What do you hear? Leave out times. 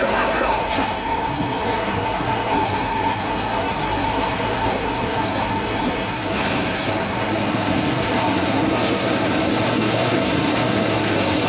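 Inside an MTR M-Train car as the train pulls out of a station.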